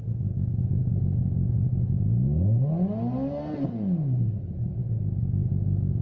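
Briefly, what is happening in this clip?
2008–2017 Honda CB1000R's inline-four engine idling through a Lextek GP1 aftermarket slip-on silencer.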